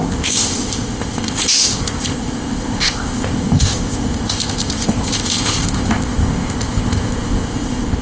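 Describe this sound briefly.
Metal clicks and light scraping from a Victorinox Swiss Army Knife's can opener blade being handled and swung open. There are a few sharp clicks.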